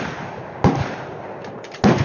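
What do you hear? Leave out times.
Rifle shots from several shooters on the firing line.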